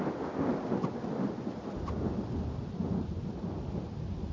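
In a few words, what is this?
thunder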